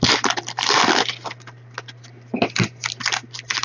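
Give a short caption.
Foil wrapper of a Bowman Platinum baseball card pack crinkling and tearing open by hand, in repeated short rustling bursts, with cards being handled between them.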